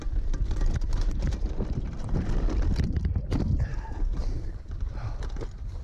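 Mountain bike rattling and clattering over rough trail at speed: many sharp knocks and clicks over a heavy low rumble of wind on the microphone.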